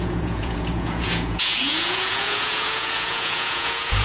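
A handheld grinder starts up about one and a half seconds in, its whine rising as it spins up, then runs steadily, grinding paint off the steel lower edge of a 1969 Chevy pickup door.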